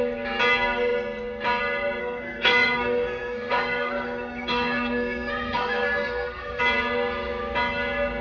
Stoppenberg, Essen, Deutschland - essen, stooenberg, st. nikolaus church, bells
An der St, Nikolaus Kirche. Die 12 Uhr Stundenglocke und anschließend das lange 12 Uhr Geläut gepaart mit den Glocken der unweiten Thomaskirche. Gegen Ende Anfahrt und Parken eines getunten Pkw's.
At the St. Nikolaus Church. The sound of the 12 0 clock hour bell plus the bells of the nearby Thomas church. At the end he sound of a tuned car driving close and parking.
Projekt - Stadtklang//: Hörorte - topographic field recordings and social ambiences
Essen, Germany, 29 April 2014, 12:00